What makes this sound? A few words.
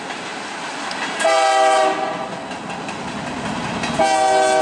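train horn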